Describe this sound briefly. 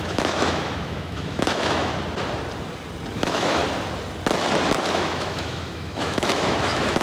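Aerial fireworks bursting overhead.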